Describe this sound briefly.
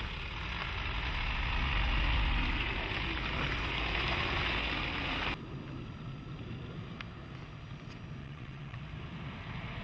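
Nissan Navara NP300's 2.3-litre four-cylinder turbodiesel running as the pickup works over rough off-road ground, its pitch wavering up and down, under heavy wind noise on the microphone.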